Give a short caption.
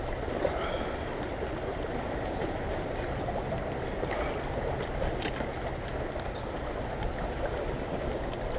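Steady outdoor rushing noise with a few faint clicks.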